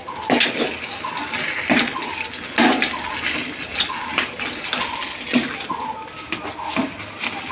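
Wooden spatula stirring chicken in thick masala gravy in a kadai, scraping and knocking against the pan several times. The loudest knock comes a little under three seconds in.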